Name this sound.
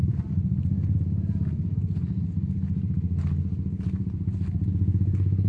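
engine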